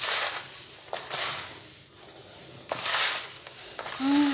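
Hands rubbing and crumbling a dry semolina and date mixture in a metal pan: three gritty swishes, each with a faint click. A short voiced sound comes near the end.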